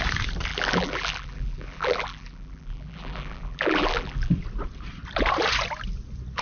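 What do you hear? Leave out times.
A hooked fish splashing and thrashing at the surface beside a kayak, in a run of irregular splashes.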